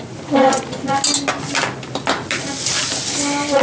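A few sharp clicks and knocks of objects being handled on a tabletop, the loudest about half a second in, between brief hesitant voice sounds.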